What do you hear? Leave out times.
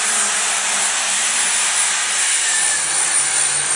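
A competition pulling tractor or truck engine running loud at full power.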